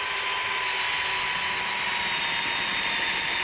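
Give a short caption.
Cordless drill running steadily under load, spinning a 2-inch sharpened metal coring tube down through packed rye silage to cut a density core. It makes a steady whine over a rough hiss.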